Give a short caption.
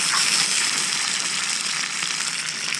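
Food sizzling in a frying pan over a wood campfire.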